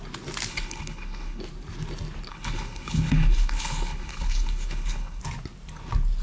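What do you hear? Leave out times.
Close-miked chewing and biting of pizza, with small mouth clicks throughout.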